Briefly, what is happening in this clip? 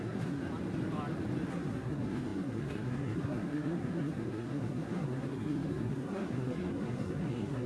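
Steady low rumble of a jet airliner's cabin, the engines and air system holding an even level throughout.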